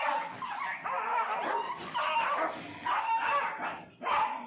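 Several excited dogs yipping, whining and barking over and over as they jump up begging for food held out to them.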